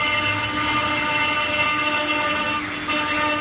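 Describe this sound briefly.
CNC stone engraving machine's spindle running and cutting stone: a steady high whine over a gritty hiss.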